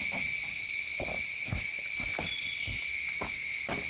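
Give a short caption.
Forest insects trilling steadily.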